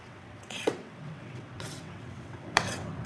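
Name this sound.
cutlery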